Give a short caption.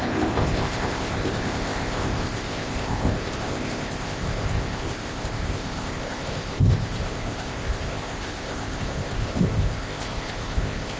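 Heavy downpour: a steady loud hiss of rain hitting the street.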